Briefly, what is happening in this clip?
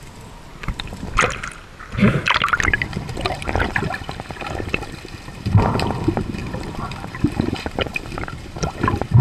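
Water sloshing and gurgling.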